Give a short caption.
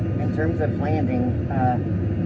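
Jet airliner flight simulator's engine and airflow sound: a steady low rumble with a thin steady whine above it. Scattered faint clicks and creaks sound through it.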